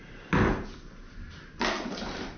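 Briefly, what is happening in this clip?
Handling noise on a wooden table.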